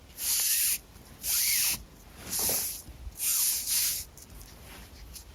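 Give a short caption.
Nylon paracord rustling as it is drawn through the fingers and straightened.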